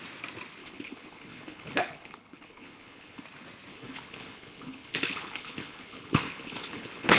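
Dry bamboo and brush snapping and rustling: one sharp crack about one and a half seconds in, then a run of short rustling, crackling bursts in the second half, the loudest near the end.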